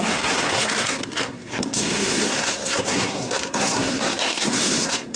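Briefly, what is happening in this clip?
Crumbled pellet cat litter crunching and crackling as it is dug through and shifted, a dense run of small gritty clicks and scrapes.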